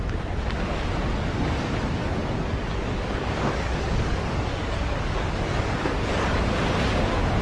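Ocean surf washing onto the rocks at the foot of a sea cliff, a steady wash with a wave swelling louder near the end, over wind buffeting the microphone.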